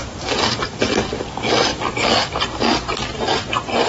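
A person chewing and smacking on a mouthful of food coated in spicy seafood-boil sauce, close to the microphone: faint, irregular small clicks and smacks.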